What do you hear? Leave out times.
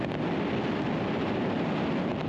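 Motorcycle under way, with steady wind rush buffeting the rider's microphone and the engine buried beneath it.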